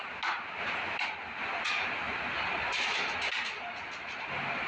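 A carrom shot: a striker and wooden carrom men give several short, sharp clacks as they knock together and against the board. A steady hiss runs underneath.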